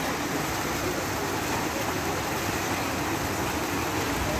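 Row of small fountain jets splashing into a shallow pool: a steady, even rush of water.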